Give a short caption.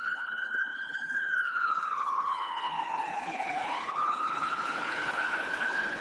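Ambulance siren wailing in slow rising and falling sweeps.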